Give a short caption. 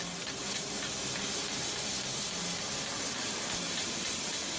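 XQL-3015 500 W fiber laser cutting machine cutting 0.8 mm stainless steel sheet: a steady hiss from the cutting head.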